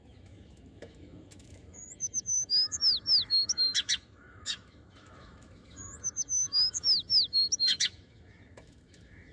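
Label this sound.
songbird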